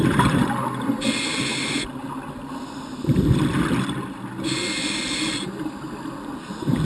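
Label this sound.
scuba regulator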